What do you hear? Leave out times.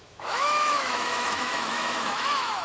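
Battery electric chainsaw running with a steady whine, its pitch dipping and recovering again and again as it cuts through brush.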